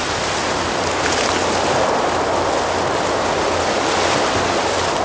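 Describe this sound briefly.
Surf and breaking waves with wind buffeting the microphone, over a steady low hum.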